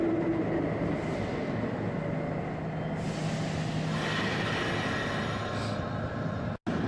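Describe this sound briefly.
R46 subway train running through the station.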